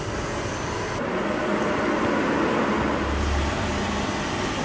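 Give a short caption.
VANiGO robot vacuum running: a steady whir of its motor and brushes, changing abruptly a few times.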